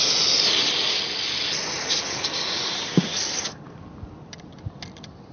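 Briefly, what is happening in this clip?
WD-40 silicone spray aerosol can hissing through its extension straw into an aluminium awning rail.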